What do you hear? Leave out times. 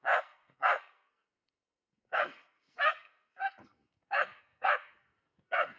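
Dogs barking in play.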